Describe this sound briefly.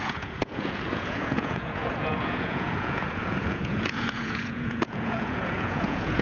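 Inline skate wheels rolling over concrete paving, a steady rough rolling noise broken by frequent sharp knocks and clacks from bumps, joints and landings.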